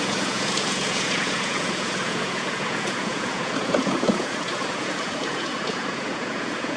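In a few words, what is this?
ambience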